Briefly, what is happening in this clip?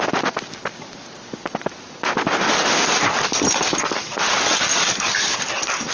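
A boxer and a schnauzer play-fighting: dog play noises and scuffling.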